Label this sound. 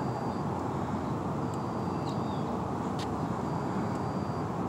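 ambient noise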